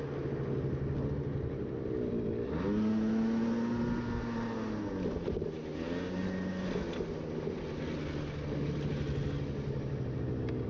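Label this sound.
scooter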